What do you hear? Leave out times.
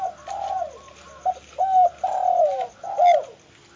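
Spotted dove cooing over and over, its calls coming in runs of several coos separated by short pauses.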